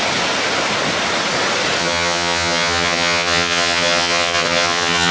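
Monsoon rain falling on dense garden foliage, a steady even hiss that gradually grows heavier.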